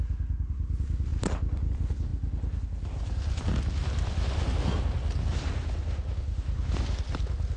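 Argo amphibious ATV engine idling with a fast, even low throb. Brush rustles as branches are pushed aside and gripped, with a single sharp snap about one and a half seconds in.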